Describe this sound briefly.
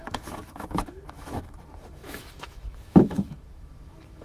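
Handling noise in a car's engine bay: a series of clicks, knocks and rustles as a plastic motor-oil jug is grabbed and moved.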